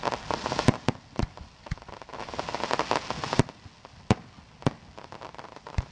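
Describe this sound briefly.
Aerial fireworks display.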